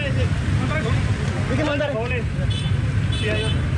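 Steady low rumble of street traffic and idling motorcycles, with several people's voices talking over it.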